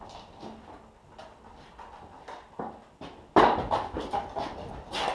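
Hand pallet jack moving a loaded pallet of split firewood across a concrete floor, with irregular knocks and rattles. A sudden loud bang about three seconds in, and another clatter near the end.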